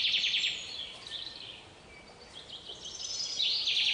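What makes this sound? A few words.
bird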